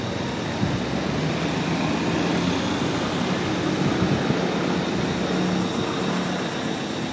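Steady background rumble of distant motor traffic, a low engine hum under an even hiss.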